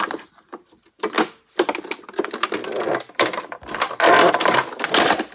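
Plastic toy parts clattering and clicking as they are handled and fitted together: a couple of single knocks, then a long irregular run of quick clicks and knocks.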